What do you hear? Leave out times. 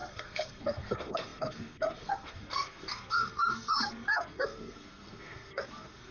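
Four-week-old Labrador puppies vocalising as they play, many short high-pitched squeaks and whines in quick succession.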